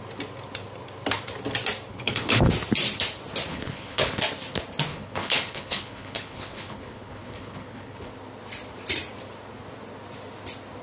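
A crow's beak pecking and its claws clicking on hard surfaces: an irregular run of sharp taps, thickest from about one to six and a half seconds in, with one heavier thump about two and a half seconds in and a few scattered taps near the end.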